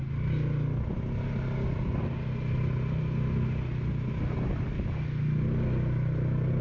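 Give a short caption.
ATV engine running steadily under way on a trail, its pitch easing briefly a couple of times.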